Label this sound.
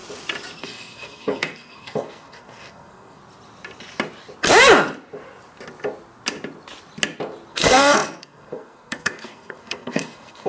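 impact driver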